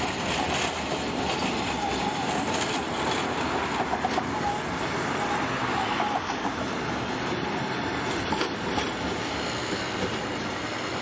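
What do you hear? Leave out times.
Alstom Citadis low-floor tram rolling over curved track and points.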